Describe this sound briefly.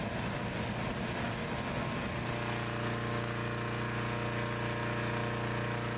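Engine-driven inflator fan running steadily, blowing cold air into a hot-air balloon envelope laid out on the ground.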